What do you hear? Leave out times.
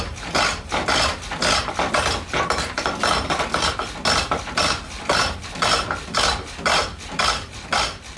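Spring-pole lathe in use: a gouge cutting a spinning wooden stile in a fast run of short, sharp strokes over a low thudding from the treadle and pole.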